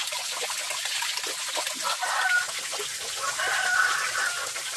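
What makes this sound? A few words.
chicken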